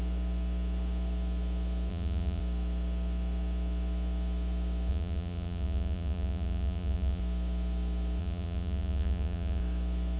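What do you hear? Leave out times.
Steady electrical mains hum: a low, unbroken buzz with a stack of overtones, holding the same level throughout.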